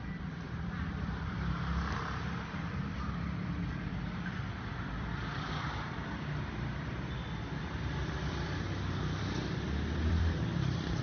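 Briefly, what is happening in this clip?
Street traffic noise.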